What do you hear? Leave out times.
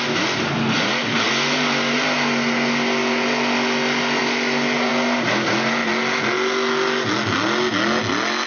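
Supercharged mud-truck engines revving hard again and again, the pitch climbing and falling with each stab of the throttle.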